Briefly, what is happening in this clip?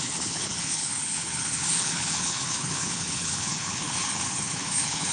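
Military transport helicopter standing on the ground with its turbine engines and rotor running: a steady, loud drone with a thin high whine over it.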